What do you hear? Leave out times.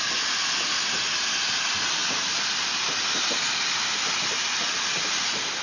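Steam locomotive venting steam.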